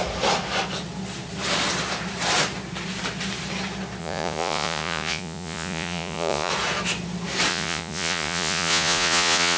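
Leather watch pillows being pressed and adjusted by hand in the cells of a wooden grid: irregular rubbing and scuffing with a few soft knocks.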